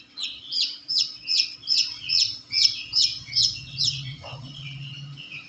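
Newly hatched chicks peeping: a run of about ten loud, high peeps, each falling in pitch, about three a second, with softer peeping around them.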